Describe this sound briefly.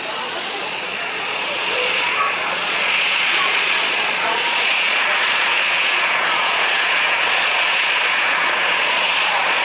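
Jet engines of a Singapore Airlines Airbus A380 running during pushback.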